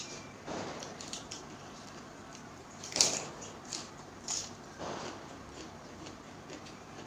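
A person eating rice by hand: a scattering of short, wet chewing and smacking mouth sounds, the loudest about two and a half seconds in.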